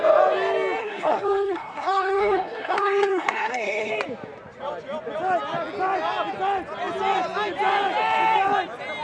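Many men shouting and calling out over one another from the sideline of an ultimate frisbee game: drawn-out yells and quick calls overlapping all through, briefly quieter about halfway.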